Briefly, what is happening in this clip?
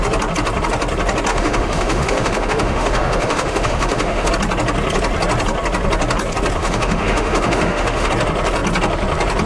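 Antique twin-cylinder vertical engine running steadily, a fast, even mechanical clatter.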